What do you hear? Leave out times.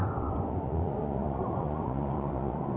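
Steady outdoor city background: a low rumble of traffic.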